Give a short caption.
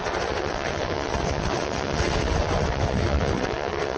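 Bell 206L LongRanger helicopter running on the ground at idle: steady turbine engine noise with the two-bladed main rotor beating in a fast, even rhythm.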